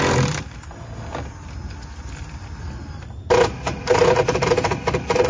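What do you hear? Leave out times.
Cordless impact driver running in two bursts at the outboard's clamp bracket.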